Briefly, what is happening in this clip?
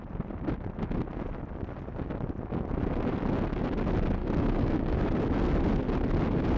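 Heavy wind rushing over the microphone of a camera on a bicycle descending fast.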